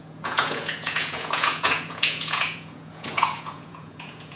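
Plastic sauce sachet crinkling as it is picked up and handled: a run of short rustles through the first three seconds, and one more a little later.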